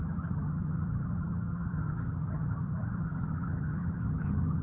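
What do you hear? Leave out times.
Steady low electric hum of a Lowrance Ghost trolling motor holding the boat in position, running evenly with a faint hiss beneath it.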